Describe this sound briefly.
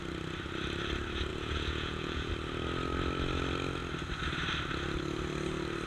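Motorcycle engine running as heard from the moving bike, with wind noise on the microphone.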